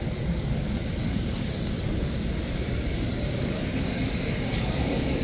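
Steady jet airliner noise: a low rumble with a fainter hiss above it, unchanging throughout.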